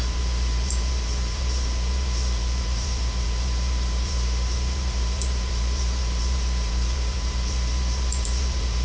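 A few faint, widely spaced computer mouse clicks over a steady low hum.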